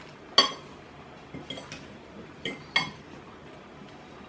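Metal forks clinking and scraping against dinner plates while eating: a handful of short, sharp clinks, the loudest about half a second in.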